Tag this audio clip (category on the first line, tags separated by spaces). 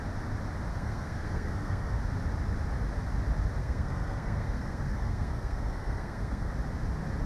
Soundscapes > Nature
weather-data sound-installation natural-soundscape raspberry-pi phenological-recording artistic-intervention Dendrophone soundscape field-recording nature alice-holt-forest data-to-sound modified-soundscape